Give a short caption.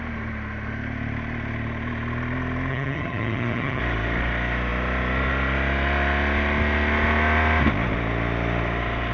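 Motorcycle engine heard from the rider's seat while riding.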